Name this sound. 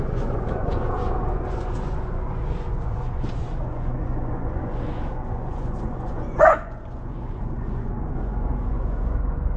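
animal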